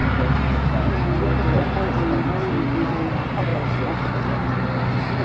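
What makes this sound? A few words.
engine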